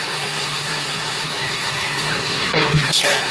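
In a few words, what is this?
cookware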